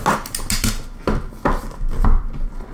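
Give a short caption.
A sealed Leaf Ultimate hockey card box being opened by hand: plastic wrap torn and crinkled, cardboard and plastic packaging scraped, clicked and set down in a steady run of small handling noises.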